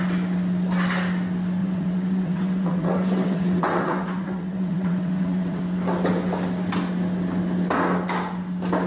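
Metal ladle knocking and scraping against a wok during stir-frying, irregular clanks every second or so over a steady low hum.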